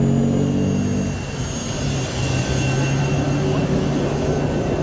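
1963 Chrysler Turbine car's gas turbine engine running as the car drives slowly past, a steady high whine over a lower hum that fades about a second in.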